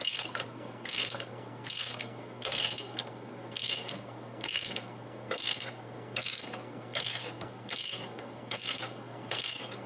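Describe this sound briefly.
Ratchet wrench clicking on the crank bolt as it is turned to draw a new harmonic balancer onto the crankshaft.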